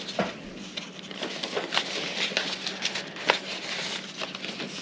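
Paper being folded and creased by hand: a scattered run of short, crisp crackles and taps.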